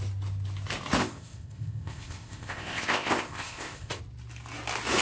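Styrofoam packing being broken and pulled apart by hand in irregular bursts, the loudest about two and a half seconds in and near the end, over a low steady hum.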